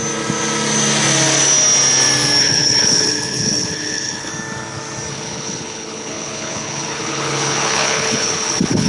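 Electric Align T-Rex 600 radio-controlled helicopter flying overhead: a steady high motor and rotor whine that swells about a second in and again near the end as it passes nearer. A few sharp low thumps come in the last second.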